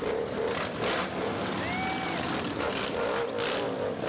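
A group of cruiser motorcycles riding past in a column, their engines running loudly and steadily.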